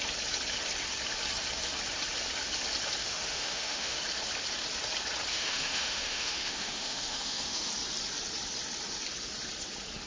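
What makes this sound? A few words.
water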